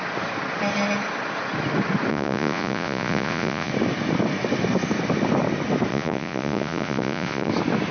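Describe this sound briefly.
Mack, Kenworth and Western Star prime movers driving slowly past one after another, their diesel engines running.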